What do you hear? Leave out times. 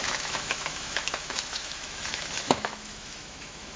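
Banana blossom crushed under a car tyre: scattered crackling and snapping of its tightly packed bracts.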